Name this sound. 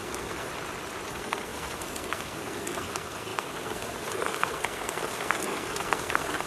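rain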